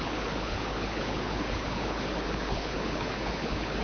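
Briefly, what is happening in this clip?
Krimml Waterfalls, a large alpine waterfall, pouring down a rock face: a loud, steady rush of falling water.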